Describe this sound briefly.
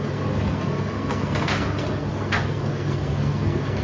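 Indesit IDC8T3 8 kg condenser tumble dryer running: a steady hum of the motor and drum.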